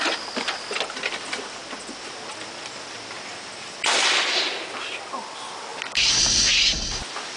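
A potato gun firing once: a sharp bang about three and a half seconds in that dies away over half a second. About two seconds later comes a rougher noise with a low rumble, lasting about a second.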